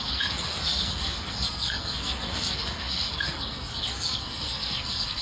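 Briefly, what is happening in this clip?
Many small birds chirping continuously in the background, with low cooing calls in three bouts.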